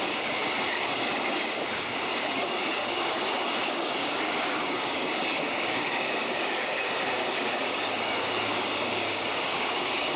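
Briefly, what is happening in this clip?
Container freight wagons of a passing freight train rolling by close at speed: a loud, steady rumble of steel wheels on rail, with the clickety-clack of wheels over rail joints.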